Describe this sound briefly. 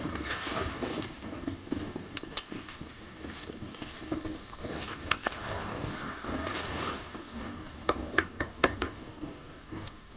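Chicken sizzling as it fries in a hot cast-iron Dutch pot over charcoal, stirred with a wooden spatula that scrapes and clicks against the pot.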